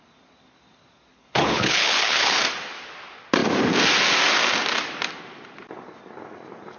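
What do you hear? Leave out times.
Sunwing Dragon Strobe Smash canister shells bursting overhead.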